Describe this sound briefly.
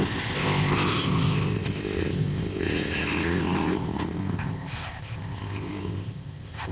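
Honda CRF80 dirt bike's small four-stroke single-cylinder engine revving up and down through the throttle as it rides and turns on dirt.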